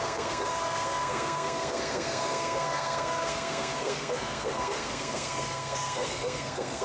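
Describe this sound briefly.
Loaded coal hopper wagons of a long freight train rolling past, steel wheels clicking rhythmically over the rail joints.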